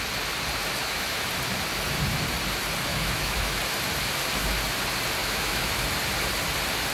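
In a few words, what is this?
thunderstorm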